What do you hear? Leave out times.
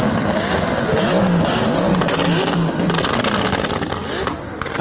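Drift cars' engines revving hard, rising and falling in pitch as the throttle is worked, with tyres squealing and skidding through slides. The sound breaks off briefly a few times as it jumps from one car to another.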